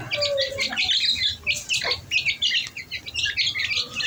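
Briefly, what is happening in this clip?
A brood of partridge chicks cheeping without a break, many thin, high peeps overlapping.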